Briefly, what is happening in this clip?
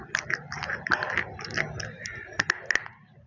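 Close-miked crunching and chewing of thin baked-clay pot pieces.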